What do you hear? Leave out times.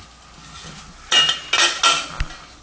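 Hard clicks and clanks, several with a short ringing tone, as the George Foreman grill's pedestal stand pole is knocked and worked against its domed base during assembly.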